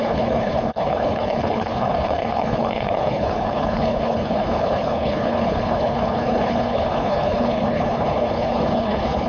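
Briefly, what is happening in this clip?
Steady airliner cabin noise in cruise: the jet engines and the rush of air over the fuselage.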